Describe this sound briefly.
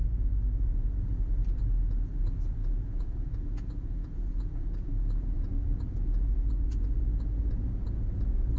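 Car driving: a steady low rumble of engine and road noise.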